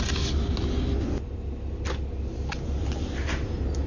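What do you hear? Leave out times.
A few light clicks and knocks of metal kitchen utensils being handled on the counter, over a steady low hum.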